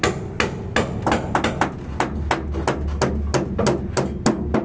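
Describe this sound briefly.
Hammering on wooden formwork.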